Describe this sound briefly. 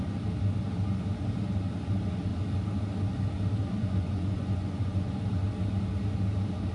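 Steady, unchanging hum of a kitchen appliance motor running beside a cooking pan, with a low drone and a few steady tones over it.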